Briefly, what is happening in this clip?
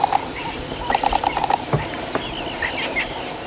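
Bush ambience of calling wildlife.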